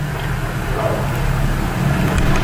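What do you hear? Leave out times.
Several sharp computer-mouse clicks, spaced unevenly, over a steady low background rumble.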